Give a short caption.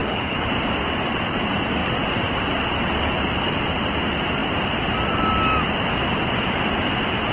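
Whitewater of Crystal Rapid on the Colorado River rushing in a loud, steady roar.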